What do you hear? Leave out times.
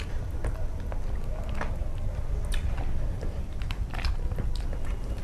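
Close-miked chewing of rice and fish curry eaten by hand, with many sharp, wet mouth clicks and smacks scattered throughout.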